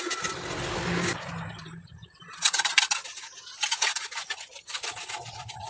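Scratching and scraping of wet mortar being worked under a squat-toilet pan, with a cluster of quick clicks and scrapes from a trowel or the pan's edge in the middle. A low engine hum starts near the end.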